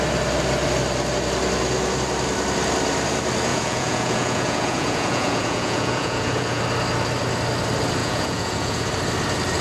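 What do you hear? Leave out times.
Diesel engines of a column of large modern tractors driving past one after another, a steady, continuous engine noise with the low engine tone shifting as each machine goes by.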